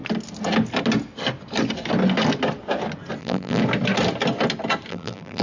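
A car window regulator's metal rail and plastic fittings being worked by hand into the inner door frame, giving irregular clicks, knocks and rattles.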